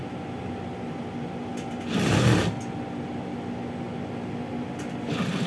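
Industrial sewing machine: its motor hums steadily, and the needle runs in two short bursts of stitching, about two seconds in and again near the end.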